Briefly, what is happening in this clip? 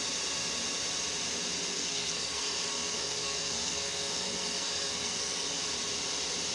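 Rivett 918S turret lathe running with its spindle turning at steady speed: an even mechanical hum with several steady whining tones over it.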